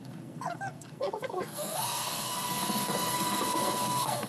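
Power drill motor spinning up to a steady high whine, running for about two and a half seconds and winding down. A brief second run follows near the end.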